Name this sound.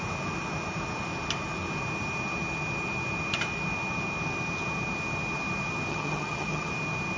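machinery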